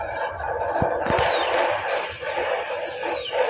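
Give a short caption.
Chickens in a yard, with a rooster crowing and small birds chirping.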